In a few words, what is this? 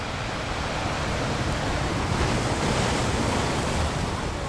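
ocean waves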